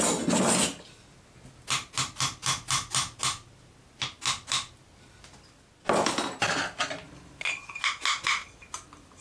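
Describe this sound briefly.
Copper boiler parts clinking, scraping and knocking as they are handled and fitted together on a workbench.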